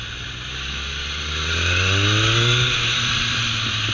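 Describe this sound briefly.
Kawasaki ZRX1200's inline-four engine running under way over a steady rush of wind.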